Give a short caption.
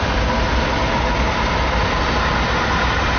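1997 one-ton van driving slowly through shallow flood water, heard from inside the cab: a steady, even rush of engine and water around the tyres.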